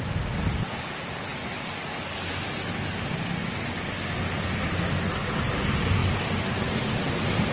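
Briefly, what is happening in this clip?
Steady rain on a wet street mixed with traffic noise and a low, steady engine hum.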